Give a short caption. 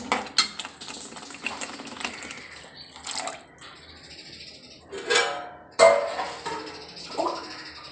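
Steel ladle stirring a thick masala paste in an aluminium pot, scraping and clinking against the pot's sides and bottom in irregular strokes.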